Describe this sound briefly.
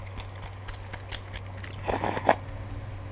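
Udon noodles slurped up off chopsticks.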